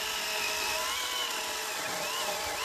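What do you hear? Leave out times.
Cordless electric chainsaw cutting through a log, its motor whining with the pitch wavering as the chain works in the wood.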